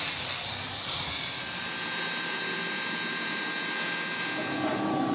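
Angle grinder with an abrasive disc grinding and polishing the steel piston rod of an excavator hydraulic cylinder: a steady hissing grind, louder for a moment about half a second in.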